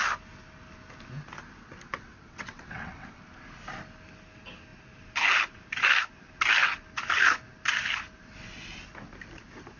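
Steel hand trowel scraping as it spreads and levels wet cement plaster over cracked concrete. One stroke comes at the start, then softer scuffs, then five quick strokes about half a second apart just past the middle.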